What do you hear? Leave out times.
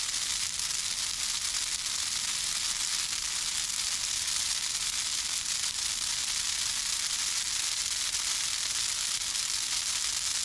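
Brush pile of leafy branches, soaked with diesel, catching and burning with a dense, steady crackle and hiss.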